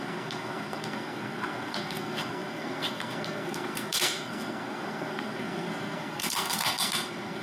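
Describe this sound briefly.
Kitchen scissors snipping through a cooked crab's hard shell: sharp crunching clicks in irregular clusters of a few at a time, over steady room noise.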